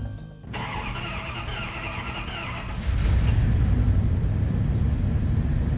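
Dodge Magnum V8 in a 1996 Dodge 1500, fresh from a plenum plate replacement, cranking on the starter for about two seconds. It catches about two and a half seconds in and settles into a steady, rumbling idle.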